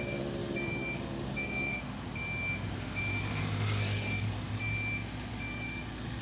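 Reversing alarm of a tracked rice combine harvester beeping steadily, about one beep every 0.8 s, over the machine's engine running as it backs up. A louder swell of engine noise comes about three to four seconds in as a motorcycle passes.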